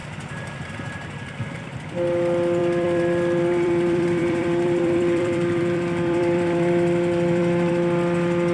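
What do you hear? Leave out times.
Ship's horn of the passenger liner KM Bukit Raya giving long, deep, steady blasts.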